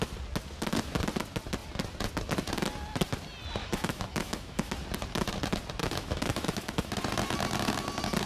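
Fireworks display: aerial shells bursting in a dense, continuous barrage of bangs and crackles, many a second without a pause.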